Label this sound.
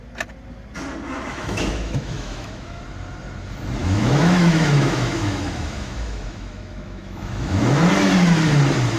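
car engine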